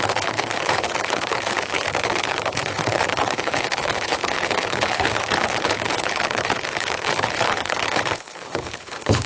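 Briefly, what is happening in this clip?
Heavy rain falling steadily.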